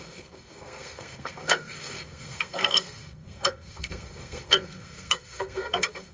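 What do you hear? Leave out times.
A wrench turning the nut on an air-brake caging bolt, with repeated metal-on-metal clicks and scraping in irregular strokes. The tightening draws back the spring in the spring brake chamber, caging it to release the parking brake.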